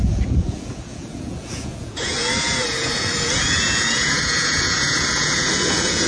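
Cordless drill starts about one and a half seconds in and runs steadily for about four seconds, drilling a small pilot hole into the van's steel body. A whine rises and falls in pitch as the bit cuts, and it stops just before the end.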